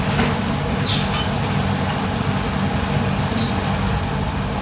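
A few short, high zebra finch calls, one falling in pitch about a second in, over a steady low hum.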